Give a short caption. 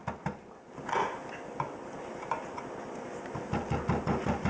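Entrek USA Badger fixed-blade knife being worked into the lid of a steel food can.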